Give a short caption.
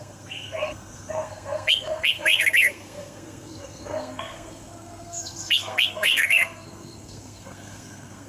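Red-whiskered bulbul singing.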